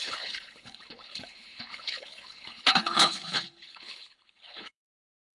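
Small live fish flapping and splashing in a shallow puddle of water, a patter of wet slaps. About two and a half seconds in, two loud metallic knocks with a short ring as an aluminium pot is handled; the sound cuts off about a second later.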